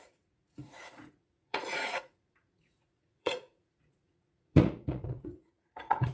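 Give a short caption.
Chopped peppers being scraped off a wooden cutting board into a glass baking dish, in a string of short scrapes and knocks of wood and glass.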